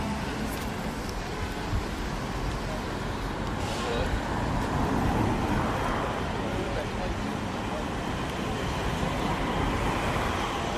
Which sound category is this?
Soundscapes > Urban